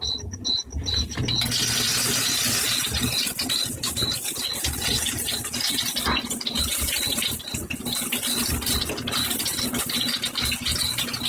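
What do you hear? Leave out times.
Whirlpool Vantage top-load washer filling.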